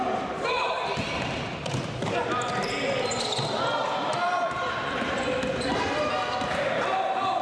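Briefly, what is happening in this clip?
A basketball being dribbled on a sports-hall floor during live play, with players' voices calling out over it, all echoing in a large gym.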